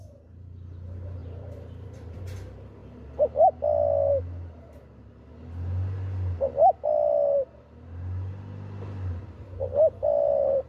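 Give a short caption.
Spotted dove cooing.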